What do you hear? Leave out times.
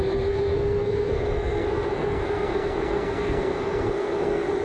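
Electric go-kart motor whining under a low rumble of hard tyres on a concrete floor.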